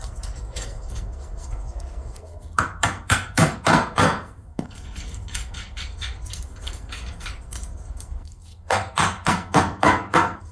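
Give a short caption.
Bolts being fastened through wooden bench slats into a cast-iron frame.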